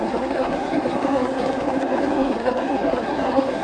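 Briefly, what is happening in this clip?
8mm cine film projector running: a steady mechanical whir with a constant hum, unchanging throughout.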